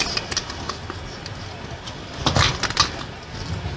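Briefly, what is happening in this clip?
Irregular light clicks and taps in scattered clusters as a cat bats at and bites a thin plastic toy wand poked under a sofa, the wand knocking against the sofa frame.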